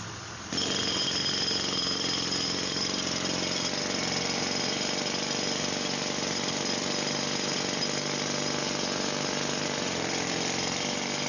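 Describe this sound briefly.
Pneumatic jackhammer running with a loud, steady hammering.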